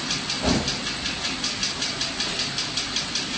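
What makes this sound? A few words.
machine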